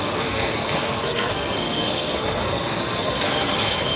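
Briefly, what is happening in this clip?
Heavy lathe turning a large steel workpiece: a steady machining noise with a high metallic whine from the cut that comes and goes, and a few sharp clicks.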